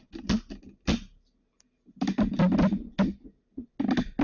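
Camera handling noise: a run of loud knocks, bumps and rubbing close to the microphone as the camera is picked up and turned.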